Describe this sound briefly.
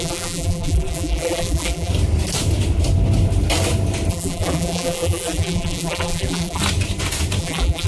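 Masking tape and masking paper being peeled off the edges of a ute tray: irregular crackling rips and paper rustling, over a steady low hum.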